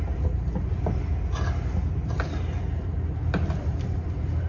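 Thick Bisquick dumpling dough being stirred in a glass batter bowl: faint scraping with a few light taps of the utensil against the glass, about one a second, over a low steady hum.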